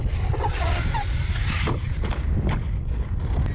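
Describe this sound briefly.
Electric RC trucks running over rough ground, with scattered knocks and wind rumbling on the microphone.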